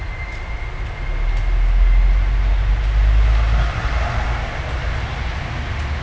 all the mornings of the ... - jul 30 2013 tuesday 07:32